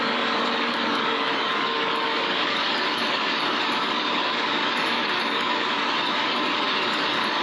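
Lucas horizontal boring mill drilling through 4-inch-thick steel plate under hand feed: a loud, steady, even rush of machine and cutting noise with a faint steady hum in it.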